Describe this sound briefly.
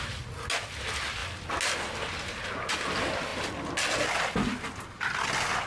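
Hoes and shovels scraping and slopping through wet concrete as it is spread across a floor, with irregular sharp knocks of the tools.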